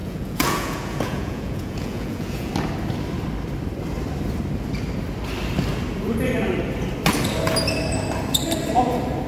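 Badminton rackets striking a shuttlecock: one sharp hit about half a second in, then three more hits close together near the end in a rally, echoing in the hall. Players' voices talking in between.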